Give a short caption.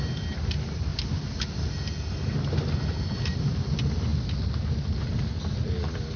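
Car driving on a bumpy dirt road, heard from inside the cabin: a steady low engine and tyre rumble with scattered knocks and rattles.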